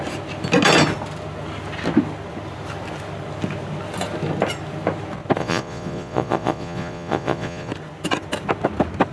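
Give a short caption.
Kitchen handling sounds: dishes and utensils clinking and knocking on a plastic cutting board, with a handful of sharp knocks.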